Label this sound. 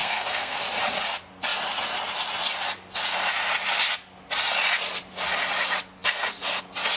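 aerosol spray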